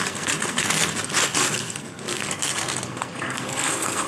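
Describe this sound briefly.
Packaging crinkling and rustling as it is handled and opened, with irregular crackles and small clicks.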